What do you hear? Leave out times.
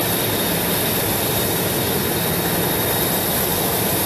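Steam venting from a ruptured underground steam pipe: a loud, steady rushing noise.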